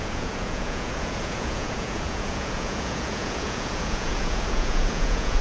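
Steady rushing of a stream pouring through channels carved in the rock, with a low buffeting rumble that swells over the last two seconds.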